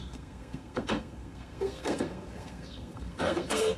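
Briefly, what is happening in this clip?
Gloved hands working a resin-wet carbon fiber sleeve around a muffler canister: a few short sharp clicks and crackles.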